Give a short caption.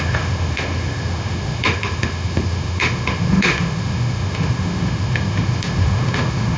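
Wood fire crackling inside a popcorn-tin wood stove: scattered sharp pops and snaps at irregular intervals, over a faint low hum.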